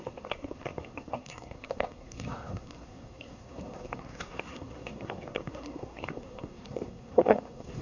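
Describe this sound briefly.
Close-miked chewing and mouth sounds of someone eating soft green cream cake: many small wet clicks and smacks.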